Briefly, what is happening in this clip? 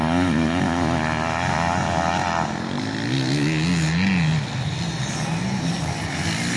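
Enduro motorcycle engines running hard, their pitch rising and falling quickly and repeatedly as the riders work the throttle.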